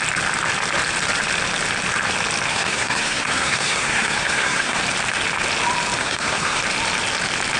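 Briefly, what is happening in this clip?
Food sizzling on a multi-griddle pan over a camp burner: a steady frying hiss with fine crackles.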